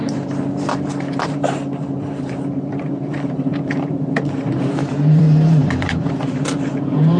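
Wiring being handled at a scooter's handlebar switch housing: scattered small clicks and rattles from the connector, wires and pliers, the sharpest about five and a half seconds in as the pliers work the wire.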